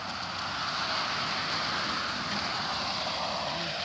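A car passing on the road, its tyre and road noise swelling to a peak midway and then fading away.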